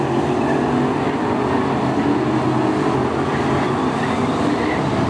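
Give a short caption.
Several BriscaF1 stock cars' V8 engines running together at racing speed, a loud, steady blend of overlapping engines.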